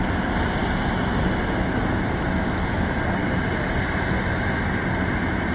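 Jet engines of a twin-engine airliner climbing away, a steady rush of noise with a faint hum running through it.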